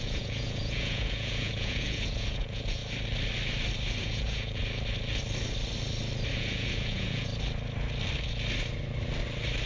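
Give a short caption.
Kawasaki Versys 650's parallel-twin engine running at a steady cruising speed, heard through a helmet-mounted GoPro, with a steady rush of wind and road noise over it.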